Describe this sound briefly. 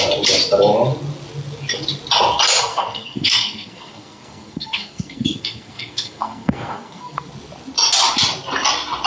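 Metal snap hooks and carabiners on a fall-arrest harness and rope lanyard clinking and jingling against each other as they are handled, in irregular clusters of short clinks.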